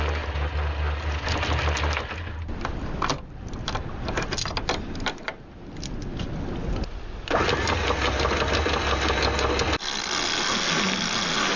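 Electric anchor windlass hauling chain in over the bow roller. Its motor hums steadily for a couple of seconds, stops for a stretch of metallic clinks and knocks of chain handling, then runs again for a couple of seconds. From about nine and a half seconds in, a sheet winch clicks rhythmically as its handle is cranked.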